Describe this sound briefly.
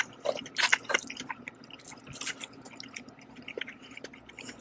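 Close-miked eating of saucy jjajang noodles: wet chewing and lip smacks.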